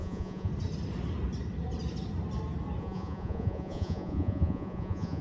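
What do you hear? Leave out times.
Baby squirrels giving short, high-pitched squeaks, repeated irregularly several times over a steady low background hum.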